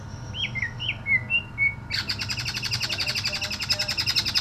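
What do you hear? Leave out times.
Male greater green leafbird (cucak ijo) singing loudly. It gives bursts of quick, sharp, high notes.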